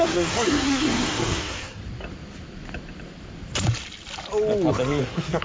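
Low voices over a steady hiss that stops suddenly about two seconds in. A little before four seconds in comes a single sharp snap, a bowfishing bow being shot at a carp, then low talk again.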